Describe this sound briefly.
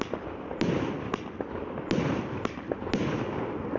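Evolution Fireworks Avatar 72-shot compound barrage firing.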